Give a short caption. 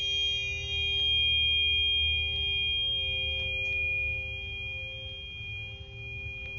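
A struck metal sound-healing instrument ringing with a high, pure tone.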